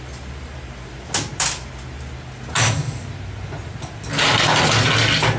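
Metal floor jack being pulled out from under a riding mower: a sharp clank about two and a half seconds in, then a second and a half of scraping, rattling metal noise that ends in another clank. A low steady hum runs underneath in the first half.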